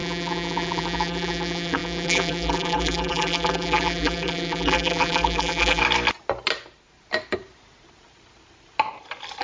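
Espresso machine's pump buzzing steadily while a shot pulls into a glass, then cutting off abruptly about five and a half seconds in. A few light clicks and knocks follow.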